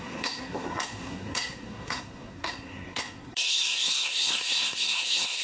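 Seven sharp metallic taps about half a second apart. Then, just before three and a half seconds in, an angle grinder with an abrasive disc starts abruptly, grinding the steel of an axe head with a steady, high grinding noise.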